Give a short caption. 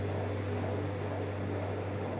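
A steady low rumble over a deep, constant hum, slowly fading out.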